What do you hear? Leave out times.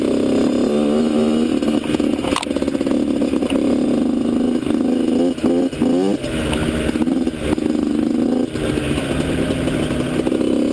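Yamaha YZ85 two-stroke dirt bike engine running under the rider, its pitch rising and falling again and again as the throttle is worked and the gears are shifted on a muddy trail.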